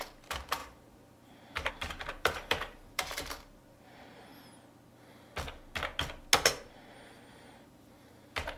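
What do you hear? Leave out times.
Computer keyboard typing.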